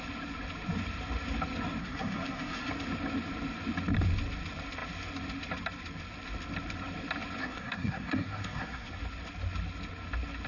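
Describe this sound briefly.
Water rushing and splashing along the hull of a heeled sailing yacht moving fast under sail, with wind buffeting the microphone in low rumbling gusts.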